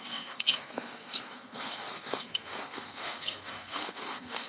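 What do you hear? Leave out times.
Scattered light metallic clicks and clinks with rubbing from hands handling a Massey Ferguson Multi Power transmission input shaft, with its bearing and gear, on a rag. A few sharper clicks stand out among the smaller ones.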